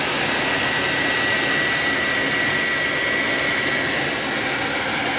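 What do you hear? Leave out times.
Steady loud whooshing of the ambulance's running machinery heard inside the patient compartment, with a constant high whine on top.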